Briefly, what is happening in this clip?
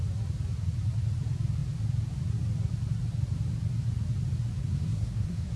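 A steady low rumble.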